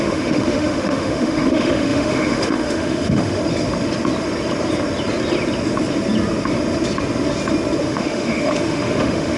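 Open-air ambience at a tennis court between points: a steady background hum with scattered light taps and clicks, and one louder thump a little under three and a half seconds in.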